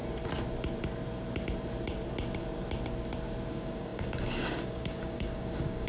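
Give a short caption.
Stylus tapping and clicking on a tablet's glass screen during handwriting: a scatter of faint, irregular clicks over a faint steady hum.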